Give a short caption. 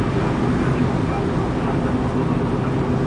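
Steady road and engine noise heard inside a moving car's cabin: an even low rumble with a faint hum, no sudden events.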